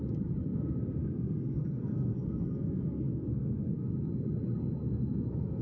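Steady low roar of an airliner cabin in flight: engine and airflow noise heard from inside the passenger cabin.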